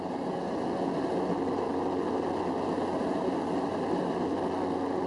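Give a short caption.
Light single-engine propeller aircraft in flight, heard from inside the cabin: a steady engine and airflow drone.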